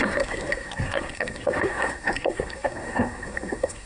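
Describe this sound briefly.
Water sloshing and splashing in a tank as hands pull apart a soaked paperboard burger box underwater, with irregular small knocks and clicks.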